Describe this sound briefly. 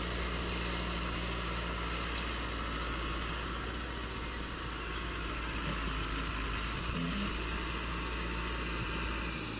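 Massey Ferguson 385 tractor's diesel engine running steadily while it pulls a tine cultivator through tilled soil.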